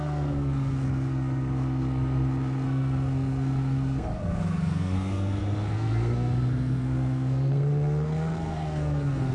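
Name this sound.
airplane engine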